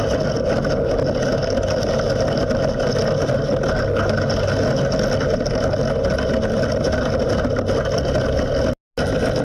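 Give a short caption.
Diver-operated hull-cleaning brush machine running underwater, its spinning brushes scrubbing marine growth off a ship's hull: a loud, steady mechanical drone.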